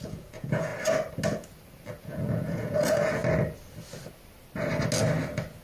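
Felt-tip pen drawing on paper laid on a wooden table: scratchy strokes in two spells, with a few sharp clicks in the first.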